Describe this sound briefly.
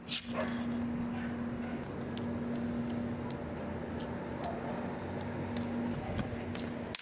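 Juggled machetes clanging.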